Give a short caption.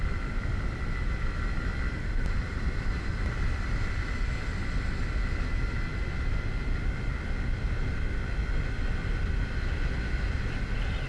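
Wind rushing over an action camera's microphone on a moving motorcycle, over the steady running of a Honda CB150R's single-cylinder engine at riding speed, with a steady high tone through it.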